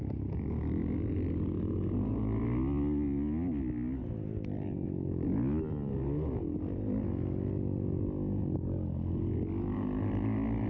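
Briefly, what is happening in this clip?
Motocross bike engine at full race pace, revving hard and dropping back again and again through gear changes and corners.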